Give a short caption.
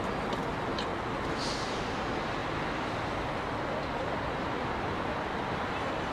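Steady road-traffic noise from buses and cars on the roads below, a continuous mix of engine rumble and tyre hiss.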